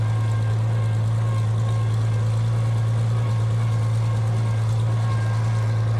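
Old farm tractor's engine running at a steady, unchanging speed as it drives, heard from the driver's seat as a strong, steady low drone.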